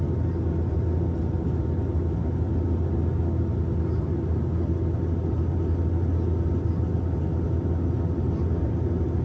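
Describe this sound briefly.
Cabin noise inside a Dash 8-400 turboprop airliner on final approach: the steady drone of its Pratt & Whitney PW150A engines and six-blade propellers. It is a strong low hum with a couple of steady higher tones above it.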